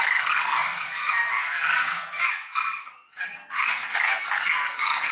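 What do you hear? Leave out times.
A flock of demoiselle cranes calling together: many overlapping calls in a continuous chorus.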